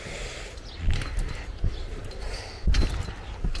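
Trampoline mat thudding under a child's bounces and landings: a few dull low thumps, the loudest about three seconds in.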